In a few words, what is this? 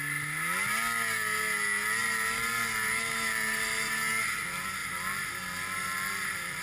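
snowmobile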